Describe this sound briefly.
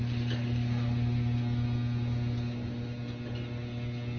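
Electric boat lift motor running with a loud, steady low hum, with a few light clicks over it.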